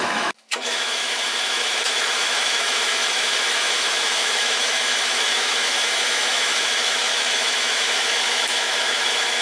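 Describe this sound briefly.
Manual metal lathe running steadily under cut, first drilling the spinning workpiece with a tailstock drill chuck.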